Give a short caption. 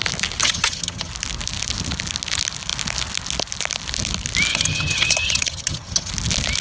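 Snow crunching underfoot: a dense, irregular crackle over a low rumble.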